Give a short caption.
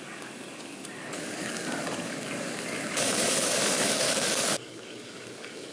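Teeth being brushed with a toothbrush.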